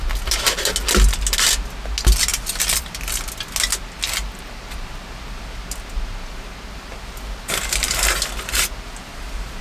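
Knife cutting through toasted sandwich bread on aluminium foil, a run of crisp crunches and crackles over the first few seconds. About eight seconds in, a short crinkle of foil as the sandwich halves are handled.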